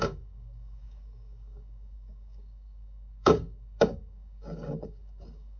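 Three sharp knocks, one just after the start and two close together about three seconds in, then a softer scraping rustle, over a low steady hum.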